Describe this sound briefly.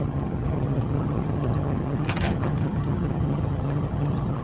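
Boat engine running at idle speed, a steady low rumble.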